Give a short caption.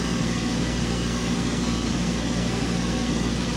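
Steady machine hum with a faint constant high whine and an even hiss, unchanging throughout.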